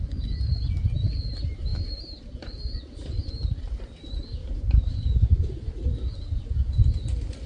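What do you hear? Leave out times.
Pigeons' wings flapping and fluttering.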